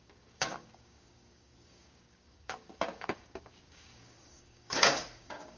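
Handling noises at a workbench: a few separate knocks and clinks of parts set down on a metal drip tray, with a louder, longer clatter about four and a half seconds in, over a faint steady hum.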